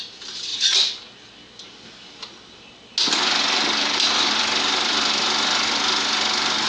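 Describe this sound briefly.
Sound playback from a Bell & Howell 16mm projector (Model 2592 AX): a low hum with irregular crackles and pops.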